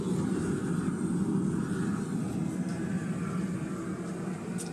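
Blacksmith's forge running with its air blast, a steady low rushing noise.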